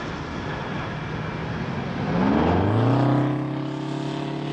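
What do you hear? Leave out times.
Space Shuttle orbiter rolling out on the runway after touchdown, drag chute deployed: a steady roar.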